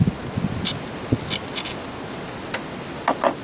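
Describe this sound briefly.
Scattered, irregular sharp metallic clicks and ticks as a spanner works the cylinder-head bolts on a four-stroke scooter engine.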